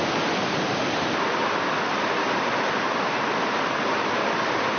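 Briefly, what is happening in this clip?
Lynn Creek's waterfall and rapids rushing steadily.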